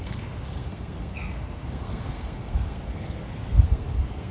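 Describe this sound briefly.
Wind buffeting the microphone in a gusty low rumble.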